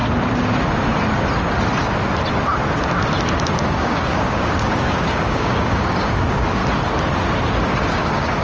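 Steady outdoor background noise, with a few faint short sounds over it, one a little louder about two and a half seconds in.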